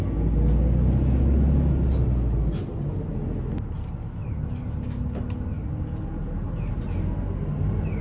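Bus engine and road rumble heard from inside the passenger cabin of a moving city bus, with scattered rattling clicks. The engine note rises and gets louder twice, about half a second in and again near the end, as the bus speeds up.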